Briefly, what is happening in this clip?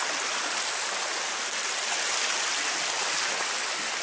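Shallow river water rushing and riffling over stones and pebbles, a steady hiss of flowing water.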